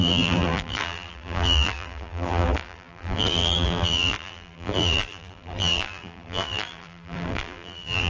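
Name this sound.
firecracker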